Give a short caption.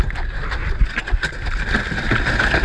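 Spiny lobsters knocking and scraping as they are shaken out of a mesh catch bag onto a pickup truck's ribbed bed liner: a few sharp knocks over a steady rushing noise.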